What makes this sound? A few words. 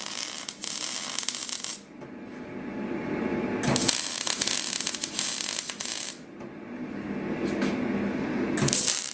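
welder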